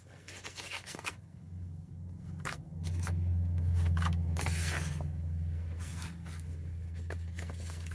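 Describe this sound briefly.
Loose paper sheets and book pages being picked up, shuffled and laid down, with short rustles, flaps and crinkles.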